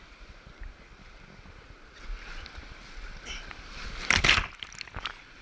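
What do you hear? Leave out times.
Whitewater rushing around a kayak as it runs the rapids, with paddle strokes and waves splashing hard against the boat several times.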